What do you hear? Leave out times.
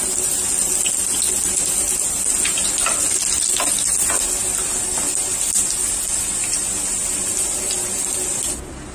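Chicken nuggets sizzling in shallow oil in a small rectangular frying pan, with scattered light clicks of metal tongs turning them.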